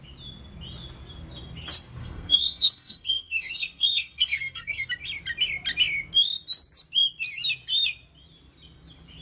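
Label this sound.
magpie-robin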